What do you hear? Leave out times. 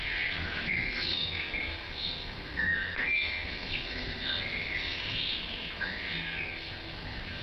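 Wild songbirds singing and chirping over a steady hiss, broken by three brief fades to silence between clips.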